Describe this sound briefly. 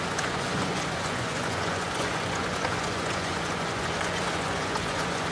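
Steady rain falling, with scattered individual drops ticking on hard surfaces and a faint steady low hum underneath.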